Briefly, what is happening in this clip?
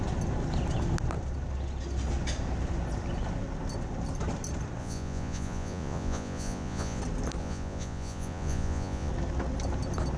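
Vehicle driving on a gravel road, heard from inside the cab: a steady low rumble of engine and tyres with many scattered clicks of gravel crunching and pinging under the tyres.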